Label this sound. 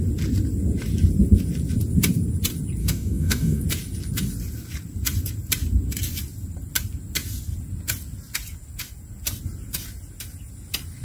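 wind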